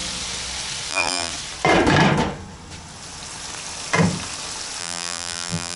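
Chicken, onion, carrot and sweet pepper sizzling faintly in a deep frying pan, with a metal clink about half a second in and a short scrape just after. The sound drops out briefly near the middle, then a glass pan lid clinks against the pan as it is lifted off.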